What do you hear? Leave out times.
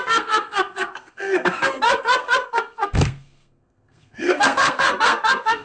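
Two men laughing hard in fits of rapid, breathy pulses.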